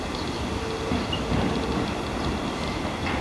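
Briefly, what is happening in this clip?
JR East 211 series electric multiple unit rolling slowly into the station over the points, a low rumble of wheels on rail with a faint steady tone that comes and goes.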